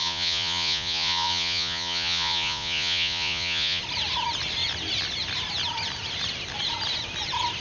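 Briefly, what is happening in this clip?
Countryside bird chorus: many birds chirping.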